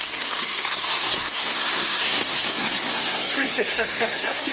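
Icy, crusted snow crackling and scraping steadily, with voices calling out about three and a half seconds in.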